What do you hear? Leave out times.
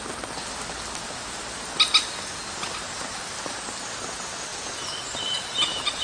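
Steady rain falling on a pond's surface: a dense, even patter of drops with scattered sharper taps.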